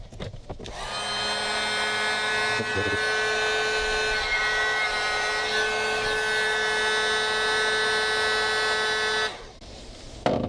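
Heat gun running steadily, a motor whine over blowing air, shrinking a heat-shrink connector on a wire. It switches on about half a second in and cuts off about nine seconds in, followed by the clatter of wires being handled.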